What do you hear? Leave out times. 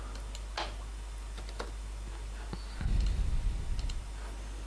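Scattered computer mouse clicks and keyboard keystrokes.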